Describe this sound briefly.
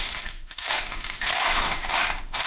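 Foil wrapper of a Topps Chrome Black trading-card pack being torn open and crinkled by hand.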